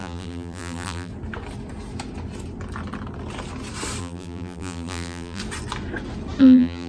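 Paper being handled and crumpled by hand over a kitchen sink: soft crinkling and rustling with small clicks. Near the end comes a short, louder vocal sound that falls in pitch.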